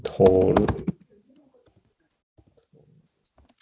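A man's voice for about the first second, then faint, scattered clicks of typing on a computer keyboard.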